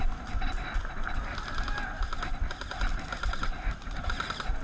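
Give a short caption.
Irregular clicks and knocks of footsteps and rattling kit, picked up by a body-worn camera on a player moving at pace, over indistinct voices.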